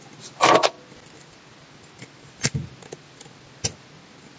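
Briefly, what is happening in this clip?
Metal pliers and small hand tools handled on a silicone work mat while a capacitor is pulled from a charger circuit board.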